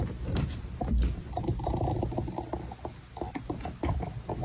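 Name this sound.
handling noise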